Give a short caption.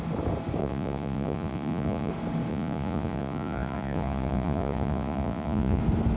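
Yamaha 115 outboard motor running under way while towing an inflatable ride, with the rush of the boat's wake and wind on the microphone.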